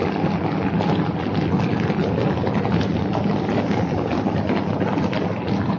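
DJI Phantom 3 Professional quadcopter in flight, its four propellers and brushless motors heard close up from the camera mounted on it: a steady, loud buzzing drone mixed with wind rushing over the microphone.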